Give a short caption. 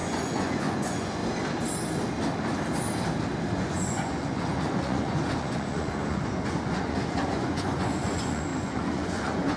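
Container freight train's wagons rolling past steadily: continuous rumble of wheels on the rails, with short high-pitched wheel squeals again and again.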